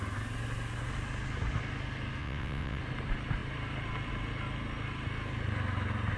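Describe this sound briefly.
Suzuki King Quad 750 ATV's single-cylinder engine running on the move, its note rising and falling with the throttle, with two sharp knocks along the way.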